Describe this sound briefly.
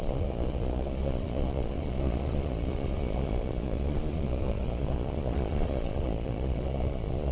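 Riding sound from a Yamaha YZF-R3 at road speed: a heavy, steady rush of wind over the microphone, with the bike's 321 cc parallel-twin engine running underneath, its note drifting slightly up and down.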